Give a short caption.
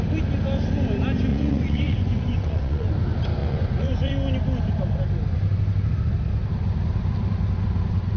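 Motorcycle engines idling close by in a steady low rumble, with faint voices in the background.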